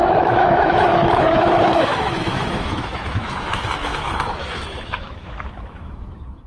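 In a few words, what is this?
RC boat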